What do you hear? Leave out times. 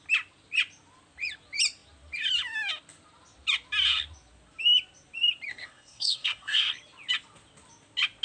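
Long-tailed shrike singing vigorously: a fast, varied run of sharp chips, short whistled notes and trills.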